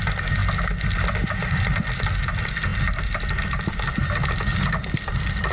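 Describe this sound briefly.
Underwater sound picked up by an action camera's housing while spearfishing: a steady low rumble of moving water with dense crackling and small clicks, and a faint steady high whine.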